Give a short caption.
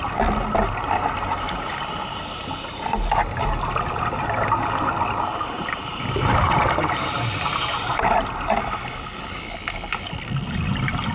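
Underwater sound of a scuba diver breathing through a regulator.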